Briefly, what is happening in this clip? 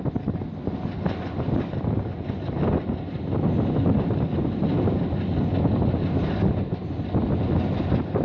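Steady rumble of a moving train heard from on board, wheels running on the rails with wind noise on the microphone.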